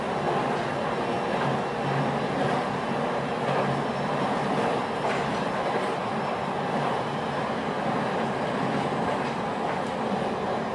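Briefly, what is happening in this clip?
Electric train running at speed, heard from inside the passenger car: a steady rumble of wheels on the rails with a few faint clicks over rail joints.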